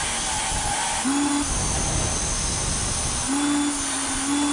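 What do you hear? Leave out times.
Disc sander running with a thin perforated steel strap held against its abrasive disc, grinding the strap's end to a point.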